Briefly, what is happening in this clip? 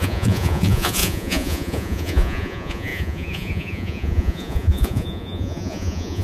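Scattered thumps and knocks of someone stepping and moving about.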